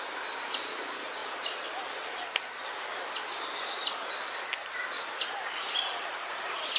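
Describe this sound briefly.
Steady high-pitched drone of insects, with scattered short bird chirps and a few faint clicks over it.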